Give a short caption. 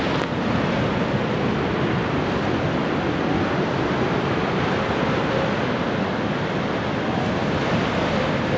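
Continuous rushing water noise, steady with gentle swells in level.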